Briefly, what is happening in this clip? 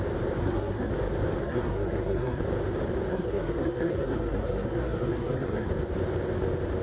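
A road vehicle's engine running steadily while driving, its tone drifting slightly in pitch, under a continuous rush of road and wind noise.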